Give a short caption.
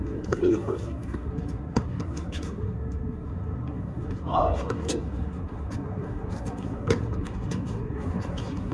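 Tennis balls being struck by rackets and bouncing on the court: scattered sharp knocks.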